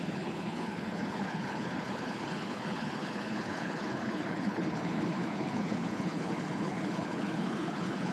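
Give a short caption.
A freight train of double-stack intermodal well cars rolling past steadily, with a continuous rumble of steel wheels on rail.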